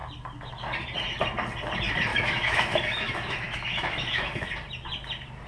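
Baby chicks peeping in a stock-tank brooder: a dense chorus of short high peeps that swells about two seconds in, over a low steady hum.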